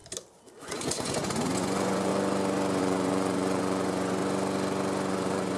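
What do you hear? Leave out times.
Honda push-mower engine with a couple of sharp clicks.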